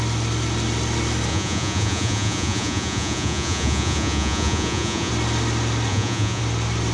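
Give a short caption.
Kubota B2601 compact tractor's three-cylinder diesel running steadily under load, driving a Land Pride FDR1660 finish mower through tall, dense grass.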